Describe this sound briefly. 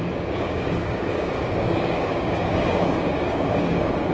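Running noise of a JR 413 series electric multiple unit, heard from inside its MT54-motored car MoHa 412-7: a steady rumble of wheels, motors and car body on the rails.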